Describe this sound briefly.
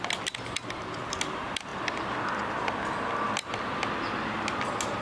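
Footsteps on a debris-strewn factory floor.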